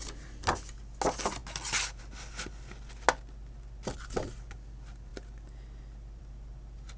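Sheet of card stock rustling and sliding as it is handled and fed into a large handheld daisy paper punch, with scattered light clicks and knocks of the punch's plastic body; one sharper click about three seconds in.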